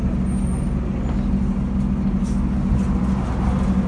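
Inside a Scania East Lancs Olympus double-decker bus, the engine running with a steady low drone and hum, with a few faint clicks and rattles from the body.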